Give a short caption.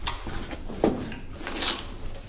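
Cardboard packaging being handled: a few short scrapes and knocks of a cardboard box and its flaps.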